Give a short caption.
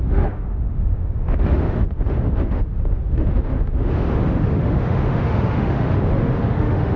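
Wind noise on the camera microphone of a paraglider in flight: a loud, steady rushing rumble of airflow.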